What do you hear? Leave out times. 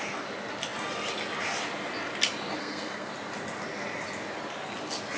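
Wet, sticky clicking and squishing of fingers mashing rice with fish curry on a plate, with mouth sounds of chewing, as a run of short irregular clicks over a faint steady hiss.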